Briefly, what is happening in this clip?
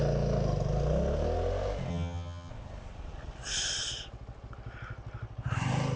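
Motorcycle engine pulling away and revving.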